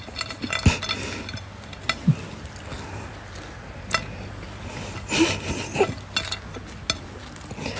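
Light clinks and scrapes of a ceramic dinner plate as a hand picks through French fries, with several sharp clicks scattered through.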